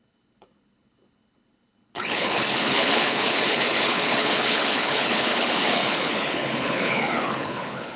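Bissell SpotBot Pet spot cleaner switched on after a click: its motor starts abruptly about one and a half seconds in with a loud, steady whoosh while the pump sprays water, then fades over the last few seconds with a falling pitch as it winds down. The spray shows the pump working again after being cleaned of gunk.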